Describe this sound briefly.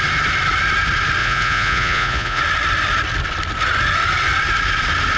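Battery-powered radio-controlled side-by-side buggy driving, heard from a camera mounted on the car: a steady motor and gear whine over rumble from the tyres on the road.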